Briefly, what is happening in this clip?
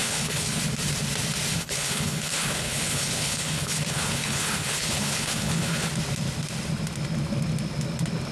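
Fire crackling with frequent sharp pops, and dry straw rustling as it is spread out and lain on.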